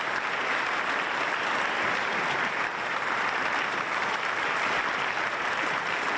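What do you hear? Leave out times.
Large seated audience applauding.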